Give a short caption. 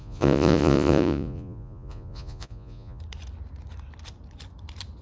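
Small hard clicks and knocks from handling a metal lawn mower carburetor and a screwdriver.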